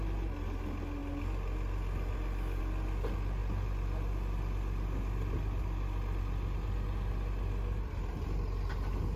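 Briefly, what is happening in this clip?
Side-loader garbage truck's engine idling while its hydraulic bin-lift arm works, a steady hum with a whine that steps up and down in pitch.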